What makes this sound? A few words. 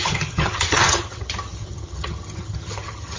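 kitchen handling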